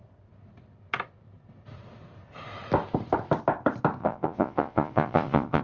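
Knocking on a locked wooden bedroom door: a single knock, then after about a second and a half a fast, insistent run of knocks at about five a second that keeps going.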